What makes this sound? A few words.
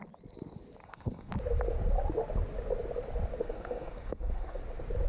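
underwater ambience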